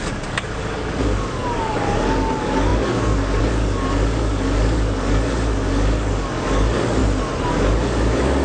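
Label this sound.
truck engine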